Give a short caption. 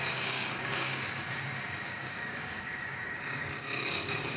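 Lathe turning tool cutting a spinning wooden chair-leg blank, roughing it from square to round: a loud steady scraping of the cut.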